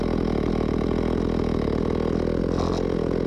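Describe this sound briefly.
Two-stroke gas chainsaw cutting through logs, heard close up from a camera mounted on the saw.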